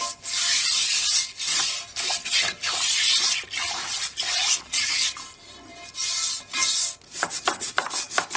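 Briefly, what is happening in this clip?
A knock as a cast iron Dutch oven is set down in a plastic tub.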